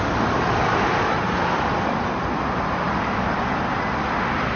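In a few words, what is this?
engine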